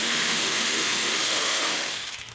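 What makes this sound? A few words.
electric ratchet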